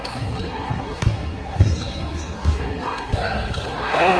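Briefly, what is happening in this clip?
A basketball dribbled on a hardwood gym floor, a run of repeated bounces, with sneakers squeaking on the court and spectators talking.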